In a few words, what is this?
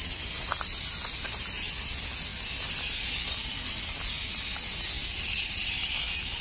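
ambience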